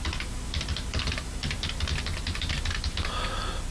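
Computer keyboard being typed on: a quiet, steady run of irregular keystrokes.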